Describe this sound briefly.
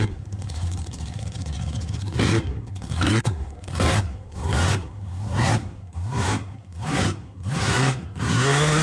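Mega truck engine revving hard in a mud pit, its pitch climbing and dropping again and again.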